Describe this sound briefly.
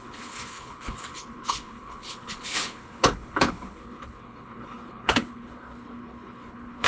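Sharp metal clicks and taps, scattered a dozen or so times, as molten lead is poured from an electric bottom-pour melting pot into a sinker mold, over a steady hum.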